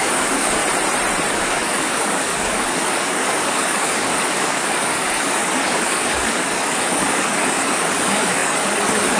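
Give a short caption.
Fast-flowing floodwater rushing along a flooded street, a steady, unbroken rush of water.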